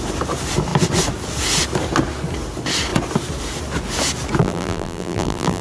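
A hooked metal pry tool working under a plastic lower trim panel at a retaining clip. Scattered light clicks and scrapes, with rustling handling noise between them.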